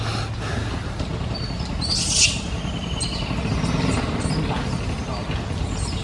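Birds chirping: a sharp high call about two and a half seconds in, followed by a quick trill, and another sharp call near the end, over a steady low hum.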